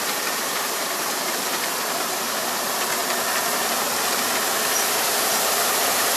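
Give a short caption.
Rice combine harvester running as it cuts flattened rice, its engine and cutting and threshing machinery making a dense, steady mechanical noise that swells, fades and swells again as it moves.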